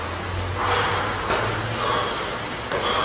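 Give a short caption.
Bodybuilders' forceful breathing as they flex and hold poses.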